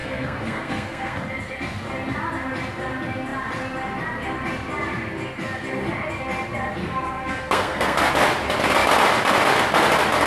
大仁街, Tamsui District, New Taipei City - Traditional festival
Traditional festival parade, Firecrackers, Fireworks sound
Zoom H2n MS+XY
Tamsui District, New Taipei City, Taiwan, 22 May 2015